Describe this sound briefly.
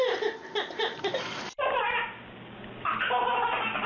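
A baby laughing hard in repeated bursts of belly laughs and giggles.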